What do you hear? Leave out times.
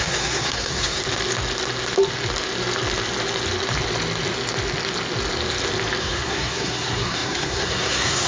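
Steak searing in hot butter with rosemary, thyme and garlic in a stainless steel sauté pan.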